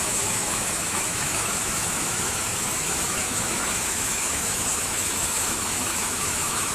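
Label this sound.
rain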